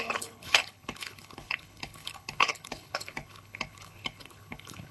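Hand beating thick gram-flour (besan) batter in a stainless steel bowl: irregular wet slaps and taps against the steel.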